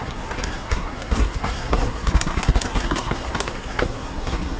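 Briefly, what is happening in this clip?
Mountain bike rolling down a rough trail.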